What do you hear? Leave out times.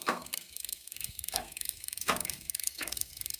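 Fishing reel being cranked as a lure is retrieved.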